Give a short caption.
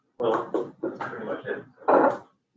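A person's voice: several short vocal stretches without words that the recogniser could make out.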